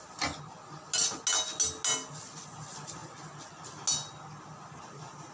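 A metal utensil clinking and scraping against a metal kadai while curry leaves are roasted in it. There is a run of several sharp, ringing clinks between about a half and two seconds in, and one more clink about three and a half seconds in.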